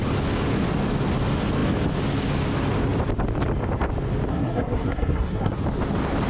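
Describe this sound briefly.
Fishing boat under way: the engine drones steadily under water rushing past the hull, with heavy wind buffeting on the microphone.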